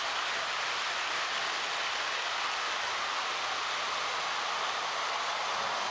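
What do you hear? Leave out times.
O-gauge electric toy trains running on their three-rail track: a steady running noise of metal wheels and motors.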